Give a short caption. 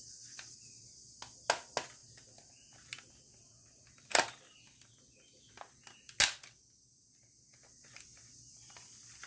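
Plastic toy guns being handled: irregular sharp clicks and knocks of hard plastic parts.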